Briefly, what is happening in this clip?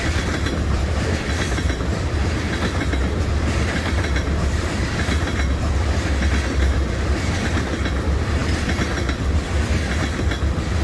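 Tank cars of a long oil train rolling past: a steady rumble with a regular clickety-clack of the wheels over rail joints.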